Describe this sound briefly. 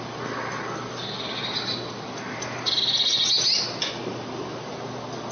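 Blue tit singing.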